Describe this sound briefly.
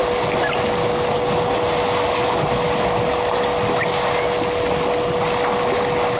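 Water sloshing and splashing as African elephants bathe and roll in a shallow waterhole and spray water over themselves with their trunks, over a constant steady hum.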